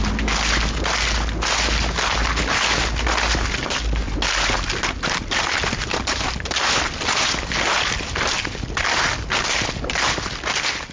Kreuzberg, Dieffenbachstr. - Herbstlaub
16.11.2008 21:30, fußgänger, herbstlaub auf der strasse / pedestrian, autumn leaves on the street
Berlin, Deutschland